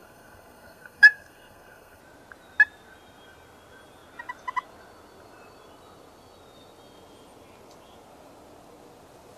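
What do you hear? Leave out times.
Turkey yelping.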